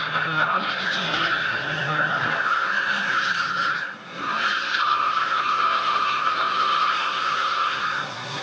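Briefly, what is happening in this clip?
Lada 2101 rally car's tyres squealing as it slides through tight turns on tarmac, over its four-cylinder engine revving up and down. The squeal holds for long stretches and breaks off briefly between slides.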